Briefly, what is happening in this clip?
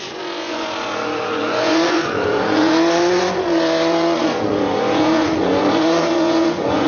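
A car doing a burnout: the engine is held at high revs that waver up and down, while the spinning tyres squeal steadily.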